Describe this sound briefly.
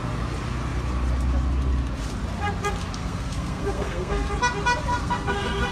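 Road traffic running past.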